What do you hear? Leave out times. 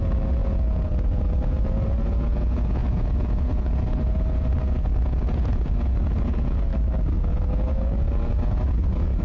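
Subaru EJ22 flat-four engine in a VW Type 2 bus, heard from inside the cab while driving, its note rising and falling with the revs over a heavy low rumble.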